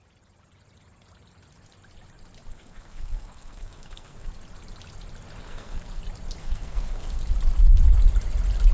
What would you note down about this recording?
A recording made of a fountain trickling water. Recorded with a Zoom H4n.